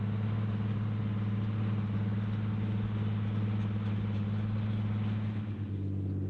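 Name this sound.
tractor engine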